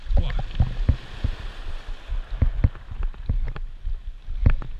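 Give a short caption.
Small sea waves washing and foaming over shoreline rocks.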